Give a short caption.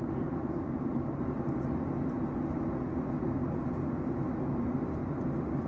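Steady cabin noise of a Boeing 737 MAX 8 descending: an even low rumble of airflow and engine, unchanging.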